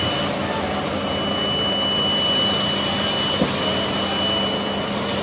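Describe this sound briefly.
Eight-wheel tipper truck's engine running steadily while its hydraulic hoist tips the raised dump bed to unload sand, with a thin high whine over the running noise.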